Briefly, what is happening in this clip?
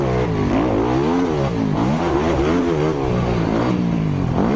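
Racing quad's engine heard close up from a camera mounted on the quad, revving up and falling back over and over as the rider accelerates and backs off around the track.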